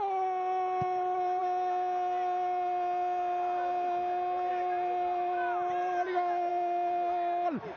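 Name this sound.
commentator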